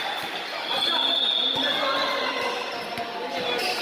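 A basketball being dribbled on an indoor court, irregular bounces, with players' voices calling out, echoing in a large hall.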